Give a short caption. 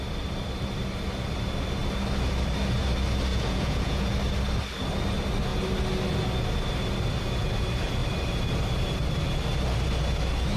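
Bus running on the road, with a continuous engine and road rumble and a faint steady whine.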